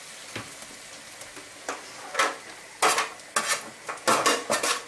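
A metal spoon scraping and clinking against a metal roasting tin as the last drippings are scraped out, in a quick irregular run of strokes starting about two seconds in. Under it, a steady low sizzle from a pan on the hob.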